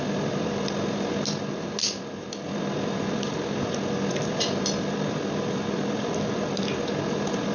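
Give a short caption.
Cooked crab legs being cracked and picked apart by hand and eaten: about a dozen sharp cracks and clicks, irregularly spaced, over a steady low hum.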